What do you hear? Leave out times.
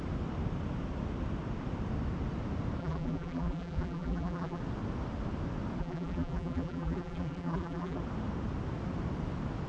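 Steady low rumble of wind buffeting the microphone, mixed with the wash of ocean surf on a beach.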